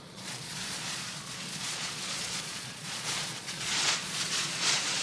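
Rustling and shuffling of belongings being handled and sorted, growing louder about three and a half seconds in, over a steady low hum.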